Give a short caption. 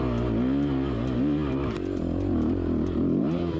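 Yamaha YZ dirt bike engine revving hard under load on a steep dirt hill climb, its pitch repeatedly rising and falling as the throttle is worked.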